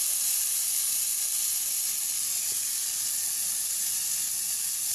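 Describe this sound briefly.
Dry pine tree flaring up in a tall column of flame, burning with a steady hiss.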